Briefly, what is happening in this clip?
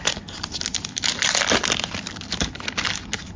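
Foil wrapper of a Donruss Elite football card pack being torn open and crinkled by hand, in irregular crackling bursts of tearing and rustling.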